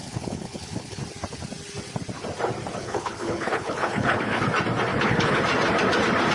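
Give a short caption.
Ship's anchor chain running out through the windlass.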